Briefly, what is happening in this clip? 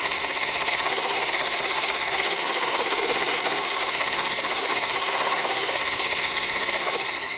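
Baby Lock Enterprise ten-needle embroidery machine stitching at speed.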